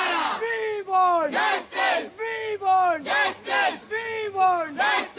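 A group of women protesters shouting slogans together, loud short chanted phrases that fall in pitch and follow one another in a quick, steady rhythm.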